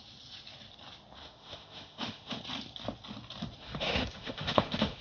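Footfalls of baby rhinos running and charging at each other: irregular thuds that start faint about two seconds in and grow louder near the end.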